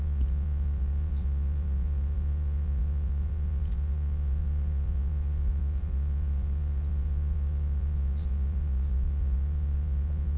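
Steady low electrical hum with evenly spaced overtones, with a few faint, short clicks scattered through it.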